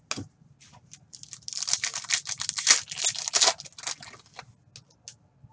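Trading card pack wrapper being torn open and crinkled by hand: a dense crackle lasting about two seconds in the middle, with a single click shortly before it.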